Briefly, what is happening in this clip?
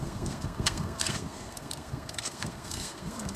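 Scattered clicks and knocks with rustling as a drill bit is handled and fitted; no drill is running.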